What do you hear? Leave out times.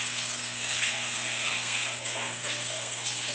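Shower water running, spraying steadily down onto a person in a small tiled bathroom: an even hiss with a low steady hum underneath.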